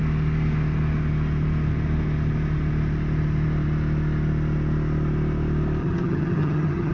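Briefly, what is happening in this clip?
Tractor engine running steadily while driving along, pulling a trailer loaded with silage.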